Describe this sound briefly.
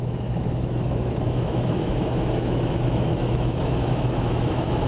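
Belanger Freestyler automatic car wash heard from inside the car: a steady rush of water and foam being sprayed onto the body.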